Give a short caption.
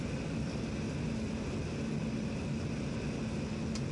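Airliner cabin noise during descent: a steady roar of engines and airflow with a low hum.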